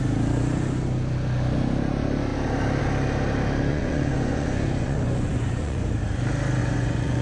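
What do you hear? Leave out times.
ATV engine running steadily as it is ridden along a dirt trail, heard from the machine itself, with little change in engine speed.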